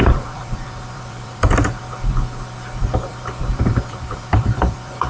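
Irregular clicks from a computer mouse and keyboard, about eight over a few seconds, the sharpest one just after the start.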